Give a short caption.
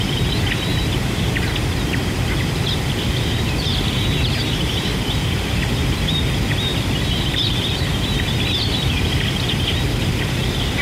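Birds calling over a steady low background rumble.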